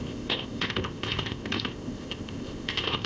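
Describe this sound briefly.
Computer keyboard typing: two short runs of quick key clicks.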